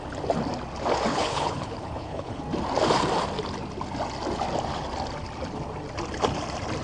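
Water splashing and sloshing at the side of a boat as a large hooked fish is held at the surface with a gaff, in surges about a second in and about three seconds in.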